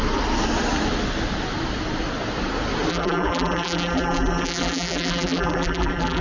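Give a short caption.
City road traffic: a steady rumble of cars, swelling and fading as vehicles pass.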